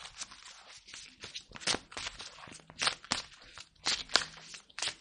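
Tarot cards being shuffled and handled, a run of irregular soft slaps, clicks and rustles of card stock.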